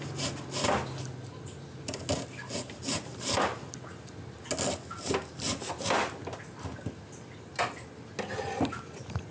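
Chef's knife slicing a red onion into rings on a plastic cutting board: a series of sharp, irregular knocks as the blade cuts through and strikes the board, roughly a second apart, the loudest about five and a half seconds in.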